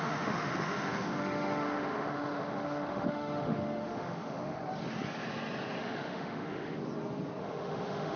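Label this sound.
fire truck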